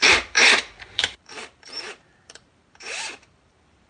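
A quick run of short rubbing and scraping sounds, about eight in three seconds, from hard objects being handled. They stop about three and a half seconds in.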